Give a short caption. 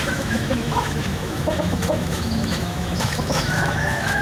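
Chickens clucking and calling now and then over steady yard ambience.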